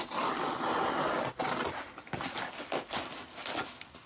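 Craft knife blade cutting along the packing tape on a cardboard box's centre seam. A rasping scrape for about the first second and a half, then several short, sharp scratches and clicks as the blade works along the tape.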